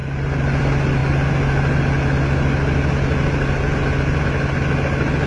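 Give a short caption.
Light helicopter's engine and main rotor running, heard inside the cabin as a steady drone with a fast low rotor beat.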